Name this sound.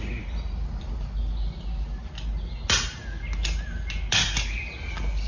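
stapler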